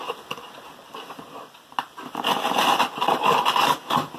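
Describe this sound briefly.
A knife cutting open a parcel's packaging.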